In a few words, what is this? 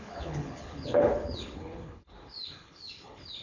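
chicken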